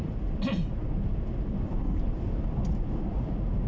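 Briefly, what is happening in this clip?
Steady low road and engine noise of a car cruising on a highway, heard from inside the cabin.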